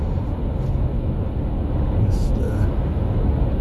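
Steady low road and tyre noise inside the cabin of a 2021 Toyota Sienna hybrid minivan cruising at about 35–40 mph.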